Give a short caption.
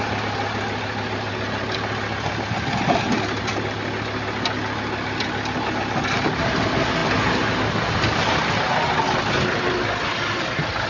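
Diesel engines of heavy earthmoving machinery running.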